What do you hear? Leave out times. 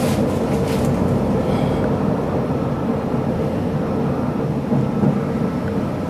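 Bombardier Variotram tram running along street track, heard from inside the car: a steady rumble of the running gear.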